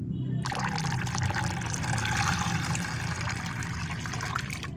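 Water, with bloodworms in it, poured from a plastic tub into a plastic funnel strainer over a bucket, splashing steadily. The pour starts a little under a second in and cuts off shortly before the end.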